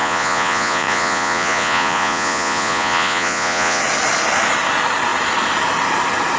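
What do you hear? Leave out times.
Handheld gas torch burning with a steady loud hiss as it heats an aluminium engine cover to free a bearing.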